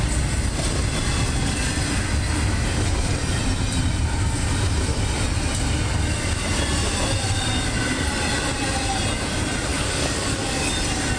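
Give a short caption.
Double-stack intermodal freight cars rolling past with a steady rumble of wheels on rail.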